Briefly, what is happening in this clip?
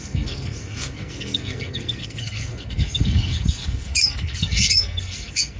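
Lovebirds calling in an aviary: short, sharp, shrill chirps scattered throughout.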